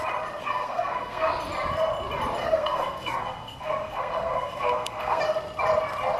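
A pack of beagles baying in full cry while running a rabbit: several hound voices overlapping in a steady run of short bays. This is the sign that the hounds are on the rabbit's scent line.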